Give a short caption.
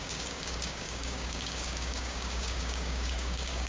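Steady rain falling and pattering on stone, with many small drop impacts.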